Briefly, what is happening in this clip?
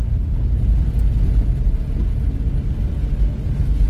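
A car on the highway: a steady, low rumble of road and engine noise.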